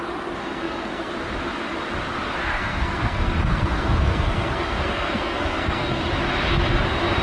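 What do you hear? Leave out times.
Jet engines of a taxiing Boeing 747-8F freighter.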